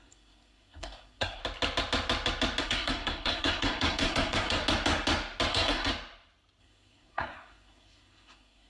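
Metal teaspoon scraping thick avocado purée off a food processor's blade and bowl in quick, even strokes, about seven a second for some five seconds, followed by a single sharp knock.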